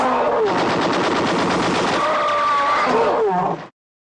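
Rapid machine-gun fire from a film soundtrack, with a woman's high wailing cries over it that twice fall away in pitch. Everything cuts off suddenly just before the end.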